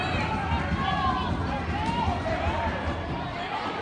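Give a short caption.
Basketball bouncing on a gym floor amid the chatter and voices of a crowd in the stands.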